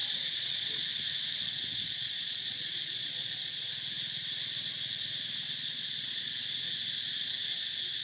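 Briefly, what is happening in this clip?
Steady, shrill chorus of insects, one unbroken high drone.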